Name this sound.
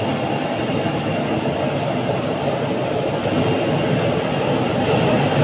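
furnace burner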